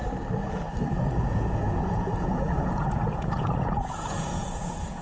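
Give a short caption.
Scuba diver breathing through a regulator, heard underwater through a GoPro housing.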